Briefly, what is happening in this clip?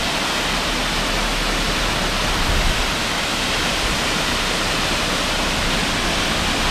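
Waterfall close by: a loud, steady rush of falling water that does not let up.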